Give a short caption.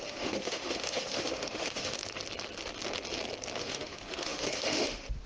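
Clear plastic bag of sawdust mushroom spawn crinkling and rustling as hands squeeze and knead it to break up the clumped spawn inside, with a couple of dull thumps.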